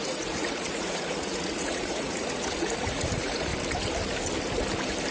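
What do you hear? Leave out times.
Shallow mountain river flowing over rocks: a steady, even rush of water with small splashes and trickles.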